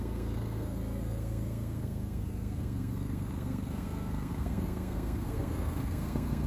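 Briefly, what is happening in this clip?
Quad bike (ATV) engine running steadily while riding, with a steady low hum under rougher noise from the ride.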